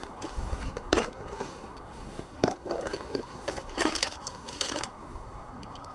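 Close-up handling noise: short clicks and crackles as the clip latches of a clear plastic tackle box are snapped open and the lid lifted, with rustling from a soft rubber rat lure being turned in the hands.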